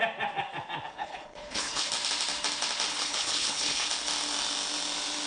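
Welding arc crackling steadily as a bead is laid on a car's steel roof panel. It starts about a second in, after brief talk.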